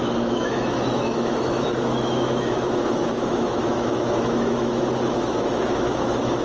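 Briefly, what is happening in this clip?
CPTM 7000-series CAF electric multiple unit standing at the platform, its onboard equipment giving a steady, unbroken hum with a few low droning tones.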